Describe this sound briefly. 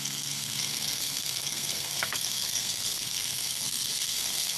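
Two Italian sausages sizzling steadily in hot oil in a skillet, with a few faint pops.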